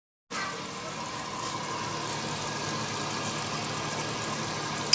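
After half a second of silence, a kitchen range hood fan runs with a steady hum and rush. A single short clink comes about five seconds in, a metal spoon touching a china saucer.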